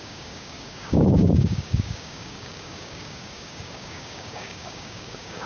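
Handling noise: the camera or phone microphone is knocked and rubbed in a loud rough burst about a second in, with a shorter bump just after.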